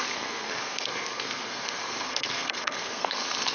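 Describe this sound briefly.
Footsteps on wet grass and mud at a creek edge.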